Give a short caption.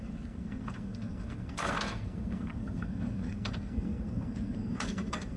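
Sumika SKM404 aluminium multi-position folding ladder clicking and clacking as its hinge locks are worked and its rails are swung out and extended: a string of sharp, irregular metal clicks and knocks.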